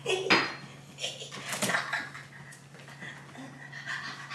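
Light clinks and knocks of small hard objects being handled as a gift is opened, a few sharp ones about half a second and two seconds in, over a faint steady low hum.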